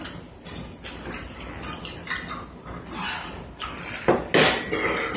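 Close-up eating sounds: many small clicks and wet smacks of chewing and drinking, then a sharp knock about four seconds in as a plastic drink jar is set down on the table.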